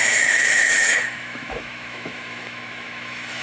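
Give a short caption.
Long draw on an e-cigarette vape: a steady hiss of air pulled through the mouthpiece and firing coil.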